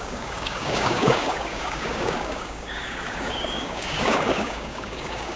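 Silicone spatula stirring and scraping squid pieces through a wet flour-and-breadcrumb batter in a glass bowl, coming in soft swells with each stroke.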